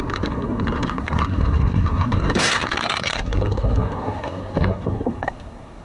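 Car collision heard from inside the dashcam car: steady driving noise, then a loud crash about two and a half seconds in that lasts about a second. A few sharp knocks follow as the dashcam is knocked off its mount.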